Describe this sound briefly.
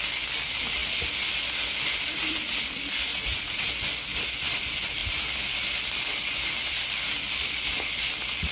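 Java fried rice sizzling as it fries in a nonstick skillet, stirred and turned with a silicone spatula that gives faint scrapes and taps.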